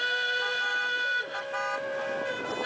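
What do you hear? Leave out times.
Car horns honking over and over in long and short blasts. At least two horns of slightly different pitch overlap and alternate.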